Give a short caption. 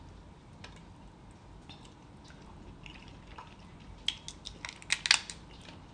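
Shells of boiled Dungeness crab legs being cracked and picked apart by hand, with chewing. Scattered short cracks and clicks.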